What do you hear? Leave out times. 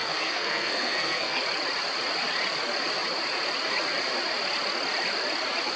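Steady outdoor ambience: a continuous high-pitched insect chorus that holds one level throughout, over an even rushing background noise. No distinct bird calls stand out.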